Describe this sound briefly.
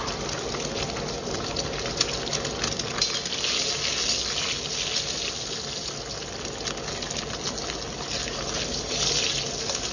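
Hot oil sizzling in a steel wok over a steady low burner rumble.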